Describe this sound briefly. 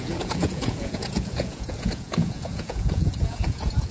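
Horse hoofbeats on the arena's dirt footing as a horse moves past close by.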